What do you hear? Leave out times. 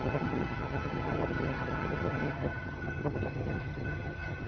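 Loaded freight cars rolling past at a grade crossing: a steady rumble of wheels and trucks with repeated clacks as the wheels cross rail joints.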